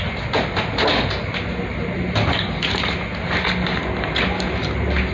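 Scattered light knocks and clicks of household objects being handled and set down, the loudest about a second in, over a faint steady low hum.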